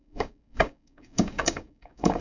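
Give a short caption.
Close-miked computer keyboard keystrokes: about five separate clacks, some short and some drawn out, with a faint low hum between them.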